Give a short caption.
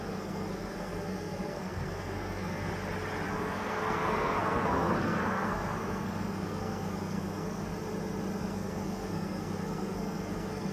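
Steady low drone of the diesel machinery on a river work boat, a Hitachi EX1100 excavator digging out the concrete riverbed, with no distinct strikes.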